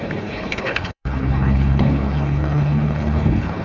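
Street sound with a vehicle engine running close by: a steady low hum that comes in after a brief dropout about a second in and fades near the end.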